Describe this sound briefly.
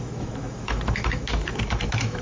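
Typing on a computer keyboard: two runs of quick keystrokes.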